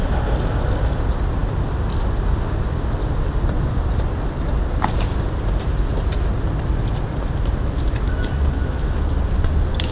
Fahrradschloss aufschließen. Lawaetzweg. 31.10.2009 - Große Bergstraße/Möbelhaus Moorfleet
Große Bergstraße/Lawaetzweg 7
Hamburg, Germany, 31 October 2009